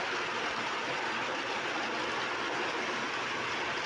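Battery-powered toy train running around a plastic track: a steady whir of its small electric motor and wheels on the plastic rails.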